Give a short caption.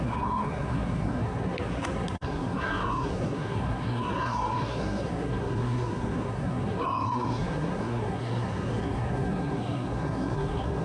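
Longhaired domestic cat meowing.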